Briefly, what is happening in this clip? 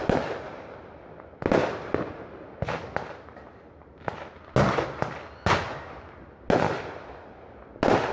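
Neighbourhood consumer fireworks going off.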